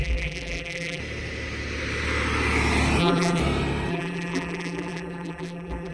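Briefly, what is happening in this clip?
A motor vehicle passing on the road.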